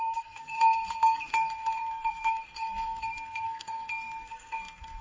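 A metal goat bell clanking again and again as the animal moves, each strike adding to one steady ringing tone that slowly fades toward the end.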